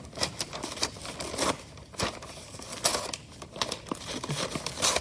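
Scissors cutting through wrapping paper in a run of irregular crisp snips, with the paper crinkling.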